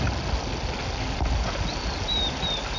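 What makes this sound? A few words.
voices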